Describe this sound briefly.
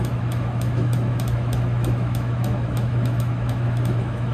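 Microwave oven running, heating a bowl of oats in water: a steady low hum.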